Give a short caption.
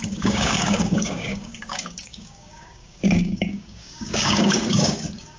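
Tap water running into a stainless steel bowl while hands rub and rinse cut moringa pod pieces, with splashing.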